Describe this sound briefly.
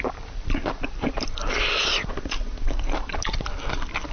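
Close-miked chewing and eating by hand: a mouthful of rice, boiled pig's feet and passion fruit leaves chewed with many short wet mouth clicks and smacks, and a few longer swells of noise.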